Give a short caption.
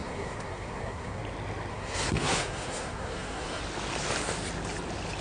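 Steady rush of flowing river water.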